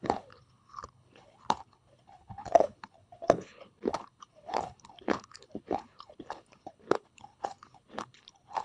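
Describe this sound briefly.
Close-miked bites and chewing of a crunchy food.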